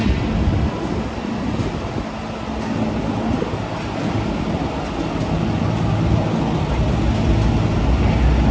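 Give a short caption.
Street traffic noise with a vehicle engine running at a steady idle close by.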